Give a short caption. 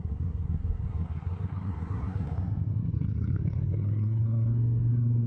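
Honda Shadow cruiser's V-twin engine pulling.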